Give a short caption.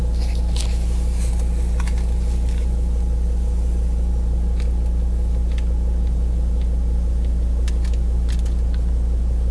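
Volvo V70's 2.4-litre five-cylinder D5 turbo-diesel running steadily, heard from inside the cabin as a low rumble, with a few faint clicks.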